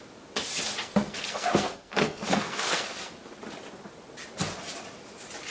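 Crumpled packing paper rustling and cardboard scraping as a boxed kit is pulled out of a shipping carton, with a knock about a second in and another short burst of handling near the end.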